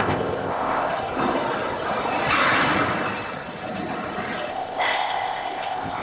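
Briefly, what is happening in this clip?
Two Yaskawa robotic arc-welding torches welding at once, their arcs sputtering with a steady, noisy crackle.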